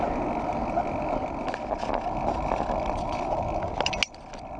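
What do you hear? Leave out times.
Riding noise from a camera mounted on a road bike on a climb: a steady rush of wind over the microphone with tyre-on-tarmac rumble.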